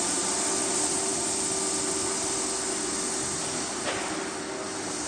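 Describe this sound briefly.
A Z2N double-deck electric train running away along the track, with a steady electric whine and rolling hiss that slowly fade as it recedes.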